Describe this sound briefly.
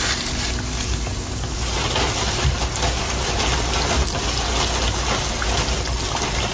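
Battered catfish fillets frying in hot oil in a skillet: a steady sizzle with many small crackles.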